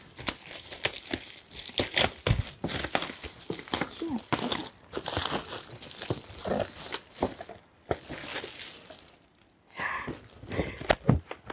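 Clear plastic packaging crinkling and tearing as a parcel is unwrapped by hand, in irregular crackles with a short lull about nine seconds in.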